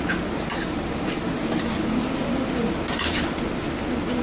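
Metal spoon stirring and tossing a chopped sprout salad in a stainless steel bowl, with a few clinks of the spoon against the bowl's side.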